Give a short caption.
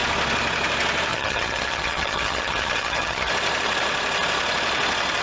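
Caterpillar C9 diesel truck engine idling steadily, heard up close in the engine bay.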